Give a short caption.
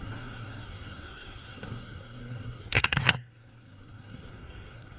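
KTM 690's single-cylinder engine running at low, steady revs as the bike is ridden slowly through a shallow river.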